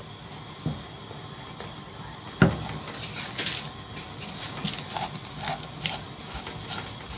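Silicone spatula stirring dry rice grains as they toast in oil and butter in a non-stick pan: a light rustling patter of shifting grains with small scattered ticks, and one sharp knock of the spatula against the pan about two and a half seconds in.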